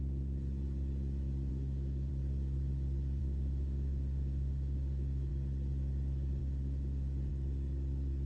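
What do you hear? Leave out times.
C-130's turboprop engines and propellers at takeoff power during the climb-out, heard inside the cabin.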